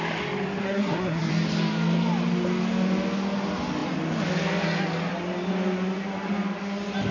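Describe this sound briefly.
Several Turismo Carretera Bonaerense stock cars racing through a bend, their engines rising and falling in pitch as they come off and back on the throttle, with tyres squealing at times.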